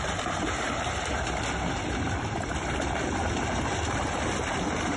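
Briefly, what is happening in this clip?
Steady rush and gurgle of river water as a Labrador retriever swims out through it.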